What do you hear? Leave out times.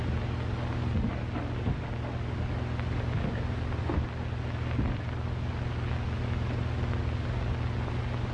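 Steady low electrical hum and hiss of an old optical film soundtrack, with scattered crackles and clicks.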